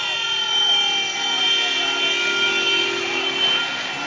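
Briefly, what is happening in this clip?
Several vehicle horns held in long steady blasts, layered over a crowd's shouting voices.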